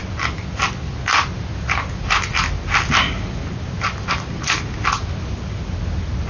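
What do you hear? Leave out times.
Plastic puzzle cube being turned by hand in quick, irregular clicks of its layers, as when scrambling.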